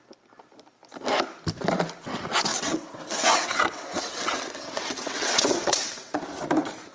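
Large corrugated cardboard shipping box being handled: its flaps opened and the box scraped and shifted, giving irregular scraping and rustling from about half a second in until near the end.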